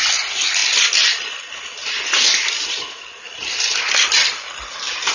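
Light clicks and clacks of plastic Hot Wheels track parts, a few short sharp knocks at irregular intervals.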